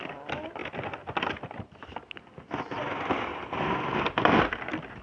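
Crackling, rustling handling noise close to the microphone: quick clicks at first, then a thicker stretch of rustling and scraping from about the middle.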